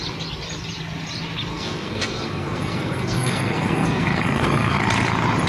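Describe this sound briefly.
Footsteps on a paved roadside, with faint bird chirps.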